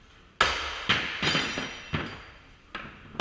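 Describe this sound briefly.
Hammer blows on steel wedges driven between a steel door and its frame, each blow a sharp metallic clang that rings on, as the door edge is forced in a leverage attack.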